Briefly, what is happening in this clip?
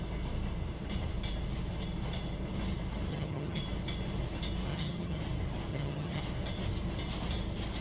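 Freight train of flatcars rolling past on the rails, a steady loud rumble of wagons and wheels with intermittent high-pitched wheel squeal.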